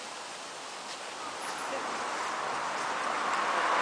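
Steady rushing outdoor ambience, water-like at first. It grows louder through the second half as city street traffic noise builds.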